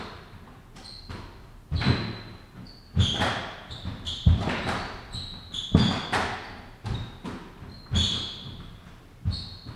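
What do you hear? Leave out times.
Squash rally.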